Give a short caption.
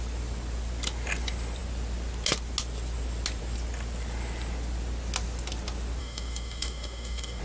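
Plastic LEGO Technic parts clicking and snapping together as pins and beams are pushed into place by hand.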